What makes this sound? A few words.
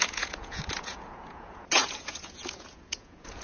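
plastic bottle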